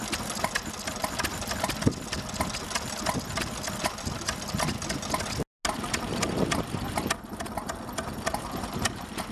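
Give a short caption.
Vintage stationary engine running steadily with a rapid, regular beat.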